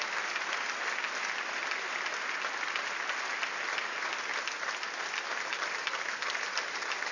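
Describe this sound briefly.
A large standing audience applauding without pause.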